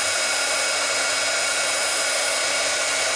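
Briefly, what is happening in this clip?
Handheld craft heat tool (embossing heat gun) running steadily, a loud rush of air with a steady whine, as it heats glitter paint on cardstock until the paint bubbles.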